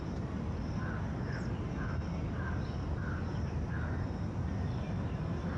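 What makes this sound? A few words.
bird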